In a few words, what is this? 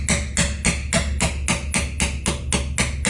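hammer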